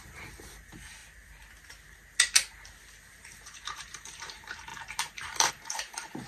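Dog crunching dry food from a hand: scattered sharp clicks and crunches, with two loud clicks in quick succession about two and a half seconds in.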